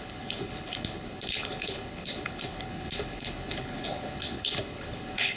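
Plastic screw cap of a small plastic drink bottle being twisted open by hand: a string of sharp, irregular clicks as the cap turns and its tamper-evident ring breaks, the loudest near the end.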